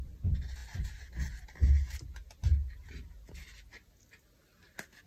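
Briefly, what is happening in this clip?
Hands working glittery fabric around a sandal insole: rustling and crinkling with small clicks.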